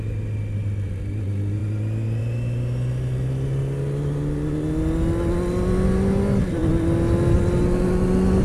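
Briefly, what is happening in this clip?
Honda CBR600 inline-four engine pulling under acceleration.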